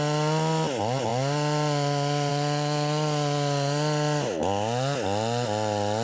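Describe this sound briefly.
H&L 5200 two-stroke petrol chainsaw running at full throttle while cutting through a log, its pitch sagging and recovering several times as the chain bites into the wood.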